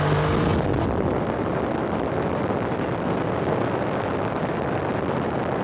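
Car engine at full throttle with its pitch rising, whose note stops about half a second in, followed by a loud, steady rush of wind and road noise from the car at speed.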